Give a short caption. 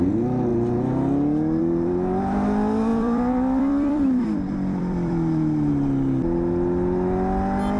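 Benelli 600i's inline-four engine being ridden hard: its pitch climbs under acceleration and falls back again and again.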